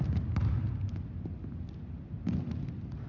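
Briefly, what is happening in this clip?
Basketball bouncing on a hardwood gym floor, several sharp, irregularly spaced bounces as a player runs a step-back move.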